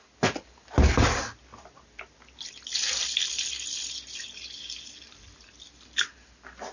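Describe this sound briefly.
A string of sharp clicks and knocks from small rusty steel can-opener parts being handled and set down.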